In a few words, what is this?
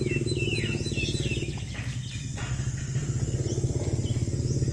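engine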